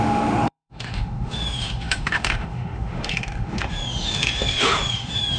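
Aerosol spray-paint can hissing in short bursts, with a few light clicks. Birds chirp in the background in runs of short falling notes.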